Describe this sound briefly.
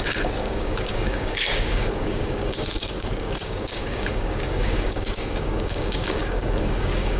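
Fingers peeling the shell off a large cooked prawn: scattered crisp crackles and clicks as the shell snaps and tears away, over a low steady hum.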